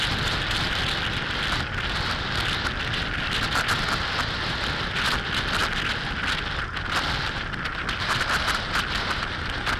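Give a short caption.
Steady wind rush over the microphone of a camera on a Suzuki SV1000S at cruising speed, with the motorcycle's engine and tyre noise underneath.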